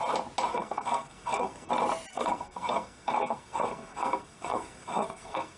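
Steel bearing puller being threaded down by hand inside an OMC Cobra sterndrive lower unit housing: short metallic scrapes and clicks of threads and tool turning against metal, about two to three a second, one with each twist of the hand.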